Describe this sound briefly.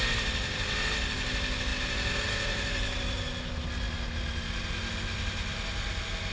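Adly Hurricane 320 quad's engine running under way.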